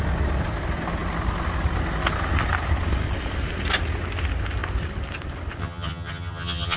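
Renault Clio hatchback's engine running at low speed close by, a steady low rumble, with a few sharp clicks, the loudest near the end.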